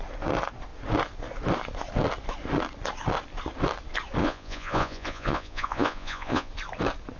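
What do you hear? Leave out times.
Close-up chewing of frosty crushed ice.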